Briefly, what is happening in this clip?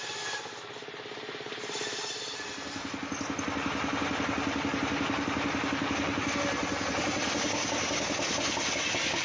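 Engine-driven table circular saw running with a fast, even pulsing beat.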